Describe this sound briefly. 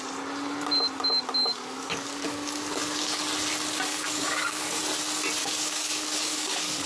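Boiled potato pieces frying and sizzling in a steel pan while a spatula stirs them, scraping and clicking against the metal.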